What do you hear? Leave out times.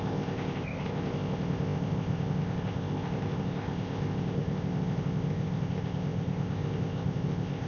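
Rear-mounted diesel engine of a LiAZ 6213.20 articulated city bus heard from inside the passenger cabin, running at a steady pitch with an even low drone.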